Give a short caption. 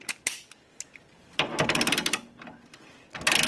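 Socket ratchet clicking in four short runs of rapid clicks as sump guard bolts are undone.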